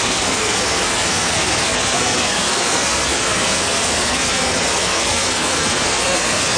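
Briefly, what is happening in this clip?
Greeter Falls, a waterfall, rushing: a steady, even hiss that does not change.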